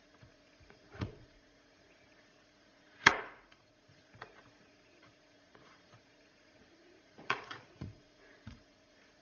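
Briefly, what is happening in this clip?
A knife cutting slices from a bar of clear handmade soap.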